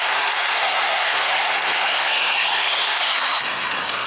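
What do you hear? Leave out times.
Ballpark crowd applauding and cheering.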